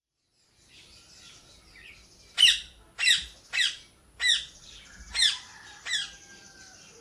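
Green parakeet giving six loud, harsh squawks about half a second to a second apart, each falling in pitch.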